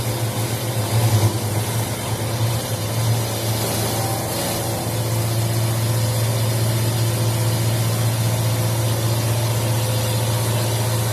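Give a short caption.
Three-spindle CNC wood turning lathe running and cutting wooden balusters: a steady hiss from the tools shaving the spinning wood over a steady motor hum.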